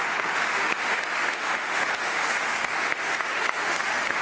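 A church congregation applauding, many hands clapping steadily.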